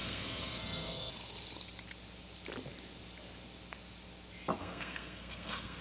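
A single high, steady ringing tone of microphone feedback that swells up and dies away over about two seconds, then a few faint knocks and clicks of handling near the microphone stand.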